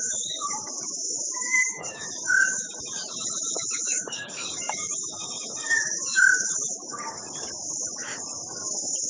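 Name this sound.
insects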